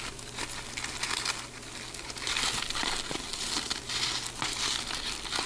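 Clear plastic jewelry bag crinkling and rustling as a chain necklace and an index card are slid inside, with a few sharp light clicks; the rustle is loudest about halfway through.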